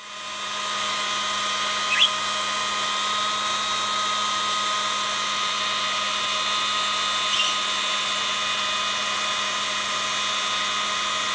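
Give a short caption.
Handheld hair dryer running steadily, its motor and fan giving a constant hum with several held tones.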